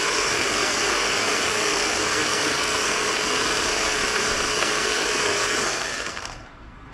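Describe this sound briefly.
Electric blender puréeing spinach leaves with milk.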